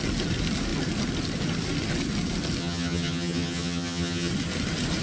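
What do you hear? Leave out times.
Heavy storm rain with hail drumming steadily on a car's roof and windshield, heard from inside the car as a dense, unbroken din.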